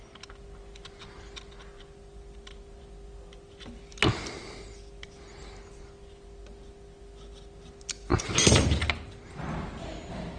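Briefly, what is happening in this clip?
A wooden knife handle and blade being handled on a workbench: the handle is worked on and off the knife's tang with scraping rubs, and parts are set down with four sharp knocks.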